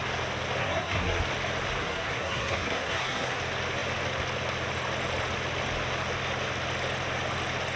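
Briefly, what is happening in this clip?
A four-wheel drive's engine idling with a steady low hum under an even rushing noise.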